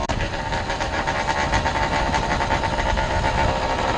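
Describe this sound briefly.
OZ case-reed two-stroke bicycle engine, not yet tuned and breathing through an MZ65 expansion pipe, running hard at riding speed with a steady buzzing note, with wind rushing over the microphone.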